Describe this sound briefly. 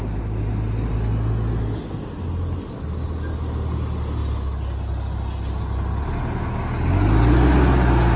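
Diesel city buses running.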